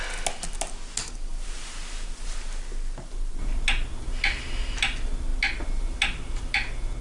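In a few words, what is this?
clock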